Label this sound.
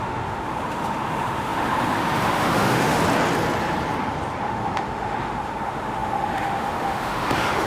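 bicycle tyres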